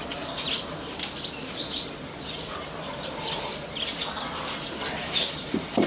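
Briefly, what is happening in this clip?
Insects trilling steadily at a high pitch, with scattered bird chirps.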